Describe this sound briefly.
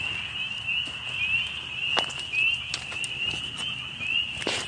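Chorus of spring peepers: many short rising peeps at one high pitch overlapping without a break. A few sharp crackles and snaps cut through it.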